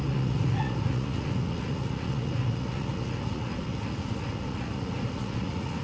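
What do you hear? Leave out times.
A steady low engine drone that slowly fades.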